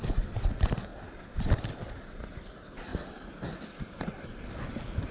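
Handling noise from holding a freshly caught small largemouth bass close to the microphone: irregular knocks and rustles, with two louder knocks near the start and nearly one and a half seconds in.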